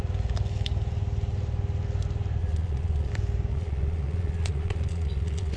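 A low engine rumble, running steadily with a regular pulse, that falls away near the end; a few light sharp clicks and a thin steady hum sit over it.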